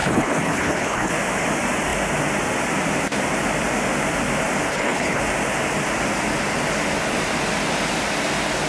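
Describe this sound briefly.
Steady rain pouring down in a thunderstorm, falling onto a swimming pool and its surroundings.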